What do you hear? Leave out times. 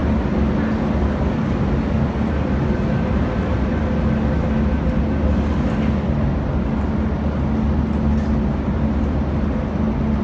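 Steady low hum of an underground metro station platform, with a train standing at the platform behind the screen doors. Faint voices and footsteps of passengers come through now and then.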